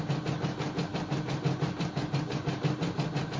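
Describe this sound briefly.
CNY E960 computerised embroidery machine stitching a design: a steady motor hum under a rapid, even needle rhythm.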